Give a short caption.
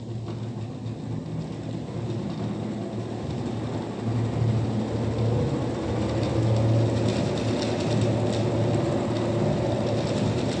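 Treadmill running with a toy tractor on its moving belt.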